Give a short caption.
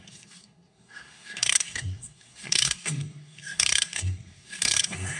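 Ratchet wrench clicking in repeated strokes as it turns the forcing screw of a harmonic balancer puller, drawing the harmonic balancer off the crankshaft of a Dodge Magnum engine.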